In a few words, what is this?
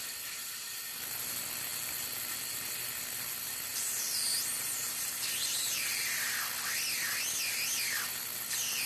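Tesla coil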